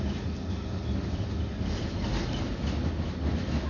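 BN Kusttram (Coast Tram) running along the track: a steady low rumble from the motors and wheels on the rails, with occasional clicks. A faint high wheel squeal comes in a little past the middle for about a second and a half.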